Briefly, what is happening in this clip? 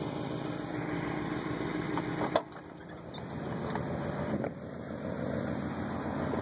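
1990 Mazda Miata's 1.6-litre four-cylinder engine idling steadily just under 1000 rpm. The owner calls it a rough idle with the whole car rocking, and wonders whether it is a crankshaft problem.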